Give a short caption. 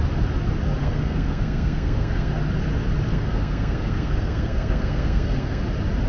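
Steady traffic noise of a city street.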